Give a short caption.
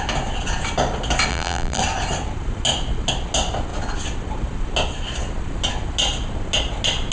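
A spoon stirring melting chocolate in a saucepan on the stove, scraping round the pot with irregular sharp clinks against its sides.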